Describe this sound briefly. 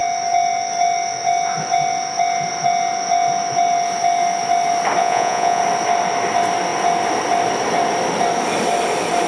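Chikuho Electric Railway tram pulling into a stop and braking.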